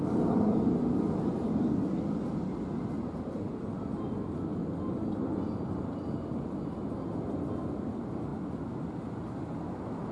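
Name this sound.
fire truck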